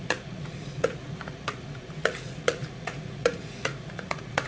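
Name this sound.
spoon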